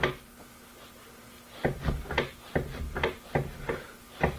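Closed rear lift glass of a 2012 Ford Escape knocking in its latch as it is pushed and tugged to test the newly fitted hatch-glass hinges: one knock, then after a pause a run of about eight irregular knocks.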